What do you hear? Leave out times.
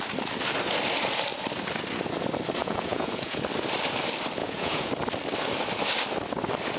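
Snowboard sliding and carving down groomed snow: the board's edge scraping and hissing on the snow, mixed with wind buffeting the microphone.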